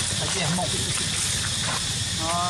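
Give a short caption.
Macaque calls.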